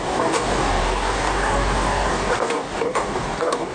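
Steady low rumble of road traffic and a heavy truck's engine, with a run of sharp clicks and knocks in the second half.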